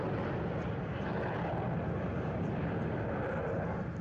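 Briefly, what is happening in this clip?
Aermacchi MB-339 jet trainers, each with a single Rolls-Royce Viper turbojet, flying past in a display, giving a loud, continuous jet rush.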